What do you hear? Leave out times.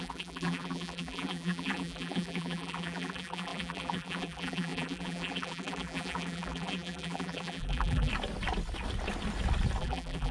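Water pouring in a steady stream out of a 5-gallon fuel can, modified with a larger opening and a big vent, and splashing onto dry grass. A few low rumbles come now and then.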